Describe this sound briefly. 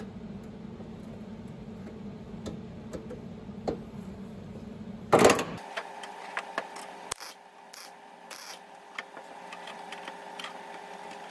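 Sheet-metal bodywork: scattered sharp metallic knocks and clicks over a steady hum.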